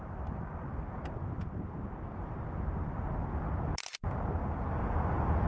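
CN diesel freight locomotives rumbling as the train approaches, the low rumble growing louder. There is a brief click and a moment of dropout about three and a half seconds in.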